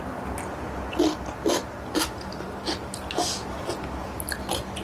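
A person chewing a mouthful of cucumber and noodles close to a clip-on microphone: a run of short, wet chewing sounds about every half second.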